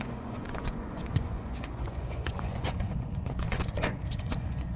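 A bunch of keys jangling and clicking in a door lock and against a brass doorknob as the door is unlocked: a run of sharp metal clicks, the loudest near the end.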